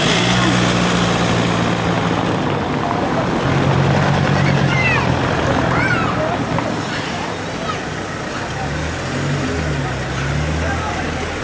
Saint-Gilles, Belgium - St Gilles
A lot of traffic passing over cobble-stone paving. I documented the nice sonic textures with Audio Technica BP4029 on wide stereo setting with FOSTEX FR-2LE. Nice.